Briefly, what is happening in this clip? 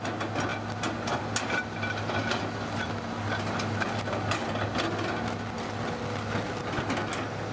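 Hitachi hydraulic crawler excavator's diesel engine running at a steady pitch while it digs, with frequent short knocks and clanks from the bucket and arm working the soil.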